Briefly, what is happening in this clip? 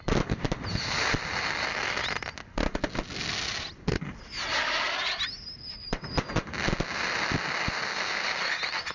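Fireworks display: a dense run of bangs and crackling, with shrill whistles cutting through several times, most of them falling in pitch and one rising.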